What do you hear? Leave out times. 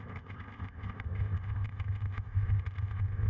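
A vehicle engine running on the move under constant wind noise on the microphone.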